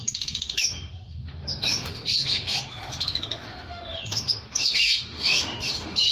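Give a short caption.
Lovebirds chirping in quick, shrill, repeated calls, with stretches of wing-flapping as the birds flutter about the wire cage.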